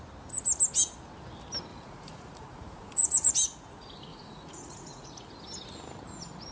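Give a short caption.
Small songbird calling: three loud bursts of four or five quick, high chirps, each note sliding down in pitch.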